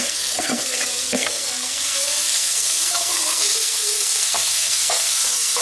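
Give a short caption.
Tomato masala sizzling in hot oil in a frying pan as boiled vegetables are tipped in and stirred.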